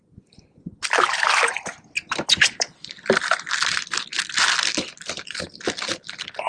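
Water splashing as a small speckled trout goes back into the water, loudest about half a second in, followed by a run of irregular splashes and sloshing.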